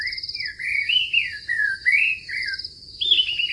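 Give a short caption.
Songbirds chirping and calling in many short, quick phrases over a steady high-pitched hum.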